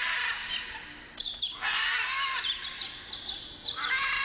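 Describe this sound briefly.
Macaws in flight giving a long series of loud, harsh squawks, one after another with short gaps, echoing in a large hall.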